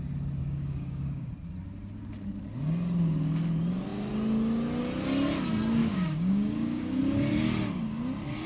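Off-road competition car's engine holding a steady lower note for about three seconds, then revving hard with its pitch rising and falling several times as the car climbs a steep dirt bank under load.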